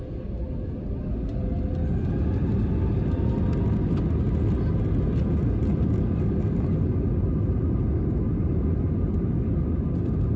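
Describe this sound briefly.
Airbus A320neo jet engines spooling up to takeoff thrust, heard from inside the cabin.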